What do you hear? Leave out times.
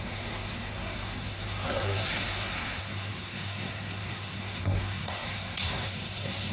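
Chili sambal frying in a wok, stirred and scraped with a metal utensil: a steady sizzle broken by many irregular scrapes and clicks of metal on the pan.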